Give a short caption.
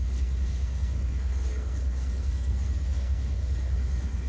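Covered hopper cars of a long freight train rolling past, a steady low rumble with faint wheel clatter.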